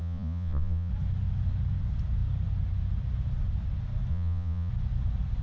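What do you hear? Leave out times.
Steady low engine rumble from the docked Fast Cat catamaran ferry's machinery.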